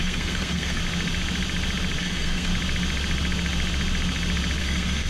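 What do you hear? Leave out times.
Aircraft engines heard from inside the cockpit in flight: a loud, unchanging drone with a deep hum and a set of steady higher tones over it.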